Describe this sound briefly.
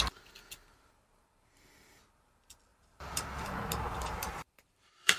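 Light clicks and ticks of metal tweezers, small M3 screws and nuts against a clear acrylic part as the nuts are fitted onto the screws. They come in two stretches.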